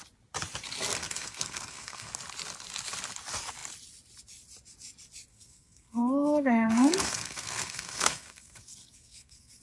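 Sand sprinkled from a plastic zip-lock bag onto a glue-covered paper sea star, a crackly, crinkling rustle in two stretches. A short wordless voice sound comes between them, about six seconds in.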